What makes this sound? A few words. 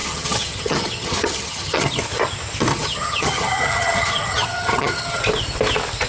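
tool strikes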